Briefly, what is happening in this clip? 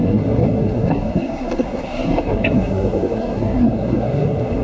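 Low, steady rumble of a Jeep Renegade Trailhawk crawling slowly through mud, heard from inside the cabin: engine, tyres and body noise.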